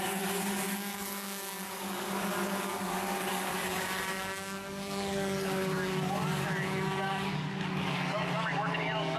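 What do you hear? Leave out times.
A pack of four-cylinder stock cars racing on a short oval, their engines droning together; the note swells and fades as the field goes by.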